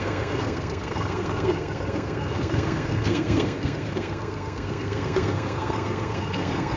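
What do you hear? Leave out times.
A tractor's diesel engine running steadily while the tractor is driven, heard close from the driver's seat.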